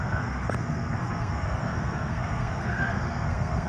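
Late-summer dawn ambience: a steady chorus of crickets and other insects over a low rumble, with a few soft chirps.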